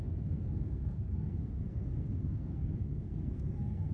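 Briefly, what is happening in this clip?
Jet airliner's engines and airflow heard from inside the cabin during the climb after takeoff: a steady, loud low rumble.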